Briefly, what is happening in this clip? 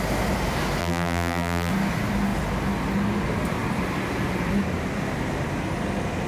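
City street traffic: cars and vans passing.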